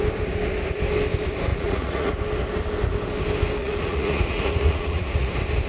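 Jet airliner engines running at taxi idle: a steady hum with a held mid-pitched tone and a faint whine above it, over a low uneven rumble.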